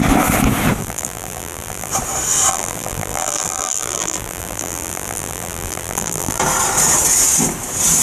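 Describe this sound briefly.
A cast iron pan being put under the broiler: a series of metal scrapes, rattles and clunks.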